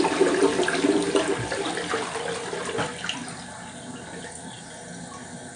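Toilet flushing: rushing water that fades over the first three seconds or so into a quieter steady hiss of water. The owner says this toilet is slow to flush.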